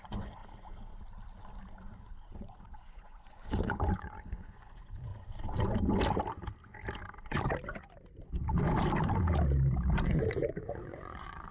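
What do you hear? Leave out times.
Scuba diver breathing underwater through a regulator.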